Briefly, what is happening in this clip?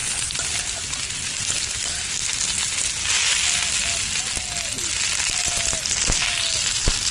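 Paneer tikka skewers sizzling in oil on a hot iron tawa as they are turned with a metal spatula.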